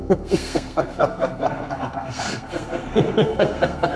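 A man laughing in short, rapid chuckles, several a second, that grow louder about three seconds in.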